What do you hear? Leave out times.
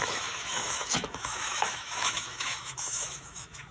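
Pages of a hardcover picture book being turned and handled: faint paper rustles with scattered soft clicks and taps from the cover and pages.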